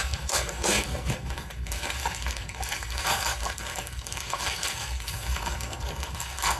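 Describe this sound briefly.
Plastic mailer bag crinkling and rustling as it is handled and pulled open.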